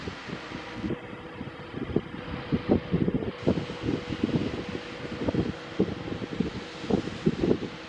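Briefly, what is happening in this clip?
Wind buffeting the microphone in irregular gusts over a faint, steady machine hum.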